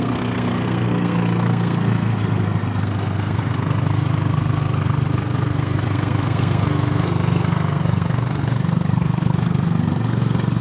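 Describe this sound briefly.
Motorboat engine running with a steady drone that grows somewhat louder, its note shifting slowly.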